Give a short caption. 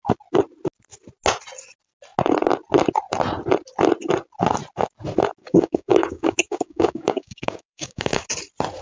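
Fired terracotta clay from a broken clay pot being bitten and chewed close to the microphone: runs of rapid gritty crunches, broken by two short pauses.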